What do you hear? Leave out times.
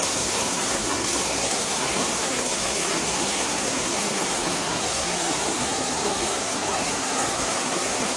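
Fast, strong-flowing mountain stream and waterfall: a loud, steady rush of water close by.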